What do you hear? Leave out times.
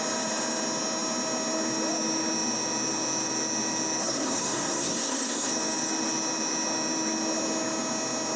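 Spindle of a home-built CNC router mill running steadily with a high whine while its bit cuts lettering into EPS foam; the hiss swells briefly a few times.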